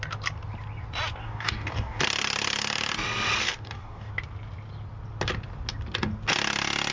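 Cordless impact wrench hammering lug nuts loose on a car's rear wheel in two bursts of about a second and a half each, the second near the end, with light clinks of the socket going onto the nuts before and between them.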